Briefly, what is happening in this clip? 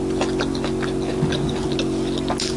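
Close-miked chewing of akara (fried bean cakes), with irregular wet mouth clicks and smacks. A steady low hum runs underneath.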